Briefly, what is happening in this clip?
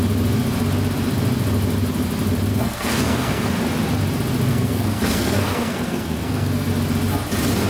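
A 1988 Ford Ranger's 2.9 litre V6 running steadily at idle soon after a cold start.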